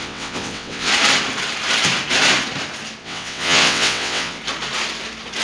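Adhesive vinyl letters being peeled off their plastic backing sheet and the sheet handled: three or four short bursts of crackly rustling.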